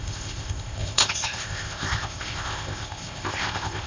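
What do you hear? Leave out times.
Raw chicken pieces being tossed in their marinade by a plastic-gloved hand in a plastic basin: wet squishing and glove rustling.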